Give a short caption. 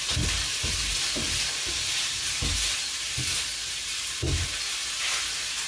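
Frying pan sizzling quietly as whole coriander seeds toast in it.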